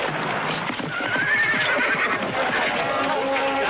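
Horses galloping in a dense battle-scene sound mix, with a wavering horse neigh about a second in.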